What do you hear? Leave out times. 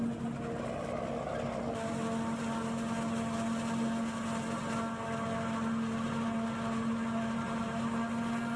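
New Holland FX 450 self-propelled forage harvester chopping standing corn with its eight-row header, a steady loud drone of engine and chopper with several held tones.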